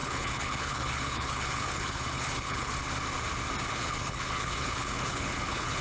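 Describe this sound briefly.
WACO YMF-5 biplane's Jacobs seven-cylinder radial engine and propeller running steadily in level flight, heard from the open cockpit with wind rushing past the microphone.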